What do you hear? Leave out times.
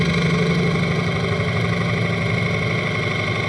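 Drill press running with a Forstner bit.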